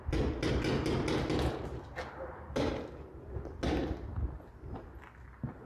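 Paintball marker shots: a quick run of about half a dozen sharp pops in the first two seconds, then a few single shots more widely spaced and fading.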